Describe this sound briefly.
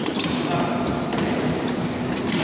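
Floorball play in an echoing sports hall: plastic sticks knocking against the ball and each other, with sneakers squeaking on the floor.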